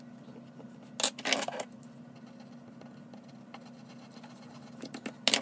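Graphite pencil and eraser scratching on drawing paper in two short bouts, one just over a second in and one about five seconds in, followed by a light knock.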